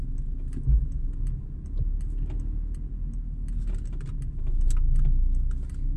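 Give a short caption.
Car being driven at town speed, heard from inside the cabin: a steady low engine and tyre rumble, with many small rattles and clicks throughout.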